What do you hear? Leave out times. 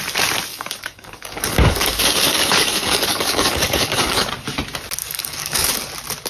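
Plastic produce bags crinkling and rustling as vegetables are handled.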